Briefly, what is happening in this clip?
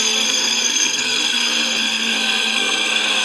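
Angle grinder with a cutting disc sawing through a corrugated asbestos-cement slate roofing sheet.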